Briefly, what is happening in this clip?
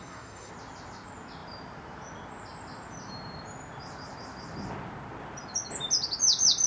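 Small birds calling in high, rapid trilled phrases.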